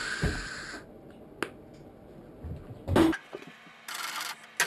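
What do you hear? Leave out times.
Steel profile tube and magnetic welding squares being handled and knocked into place: scattered metallic clinks and knocks.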